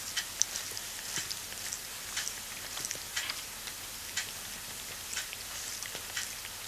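A cat licking its paw and fur while grooming: faint, irregular wet clicks and smacks, about one or two a second, over a low steady hum.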